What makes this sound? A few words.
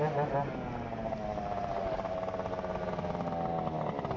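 scooter engine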